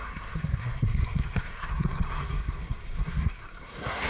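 Low, muffled thumping and rumbling, then about four seconds in a steady wash of splashing water from a swimmer doing laps in a pool.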